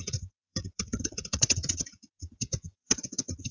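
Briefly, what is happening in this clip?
Typing on a computer keyboard: runs of rapid keystrokes broken by short pauses.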